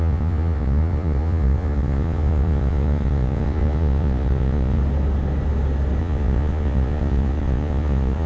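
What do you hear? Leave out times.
Twin Otter floatplane's two PT6A turboprop engines and propellers, heard from inside the cabin, droning steadily on final approach to a water landing.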